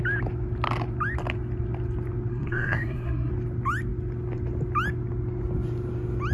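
Newborn Cavalier King Charles Spaniel puppies squeaking while they nurse: short, high squeaks that rise in pitch, about one every second, over a steady low hum.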